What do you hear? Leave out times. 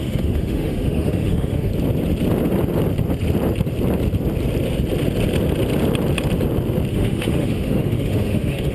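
Wind buffeting a handlebar-mounted camera's microphone and the tyres of a Demo 8 downhill mountain bike rumbling over a dirt trail at speed, with scattered clicks and knocks from the bike.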